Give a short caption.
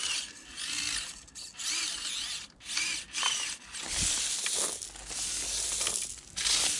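Orlandoo 1/32 Toyota Tundra micro RC crawler's tiny brushed motor and gearbox whining in stop-start bursts, the pitch rising and falling with the throttle as it crawls.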